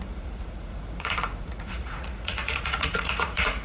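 Typing on a computer keyboard: a few keystrokes about a second in, then a quick run of key presses near the end, with the loudest key press just before the end.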